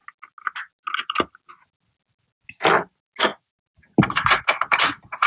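Small toy food packages being handled and packed into a cardboard box: scattered light taps and rustles, then dense crinkling and rustling from about four seconds in.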